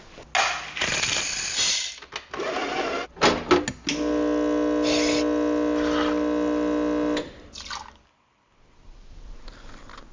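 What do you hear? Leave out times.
Espresso machine pulling shots.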